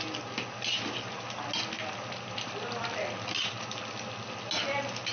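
Spoon stirring a pan of simmering chicken curry, with a steady sizzling hiss underneath. The spoon scrapes sharply against the metal pan about four times.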